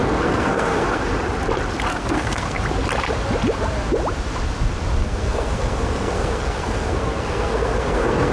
淡水海關碼頭, New Taipei City - Waves
Wind, Waves, Small pier
Sony PCM D50